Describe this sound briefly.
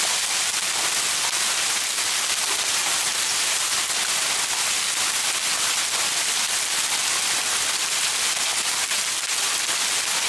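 Steady rain falling on the water of a garden pond: an even hiss of many small drops.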